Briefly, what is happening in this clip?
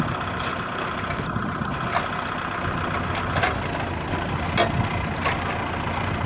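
Tractor diesel engine idling steadily.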